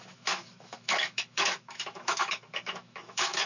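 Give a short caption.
Wooden offcuts clattering against each other and a plastic crate as pieces are rummaged and lifted out: a quick run of sharp wooden knocks. After a brief gap, one more knock as a block is set down on the bandsaw table.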